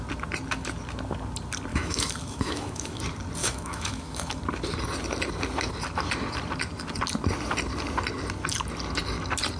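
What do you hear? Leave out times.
Close-miked chewing and biting of a soft flour tortilla wrap with a rice-like filling, a dense run of short wet mouth clicks throughout, with a few louder bites now and then.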